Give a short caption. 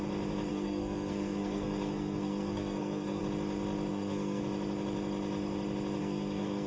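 Steady electrical hum with several evenly spaced low tones, unchanging throughout.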